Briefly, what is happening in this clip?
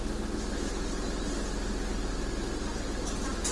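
Car engine idling with a steady low hum, heard from inside the car.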